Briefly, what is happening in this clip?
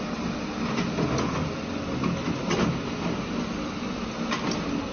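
Tracked excavator's diesel engine running steadily under load, with repeated scrapes and knocks as its steel bucket digs into soil and stones.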